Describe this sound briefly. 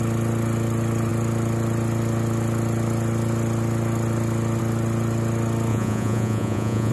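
Lawn Boy mower's Tecumseh vertical-shaft engine running steadily at its governed speed.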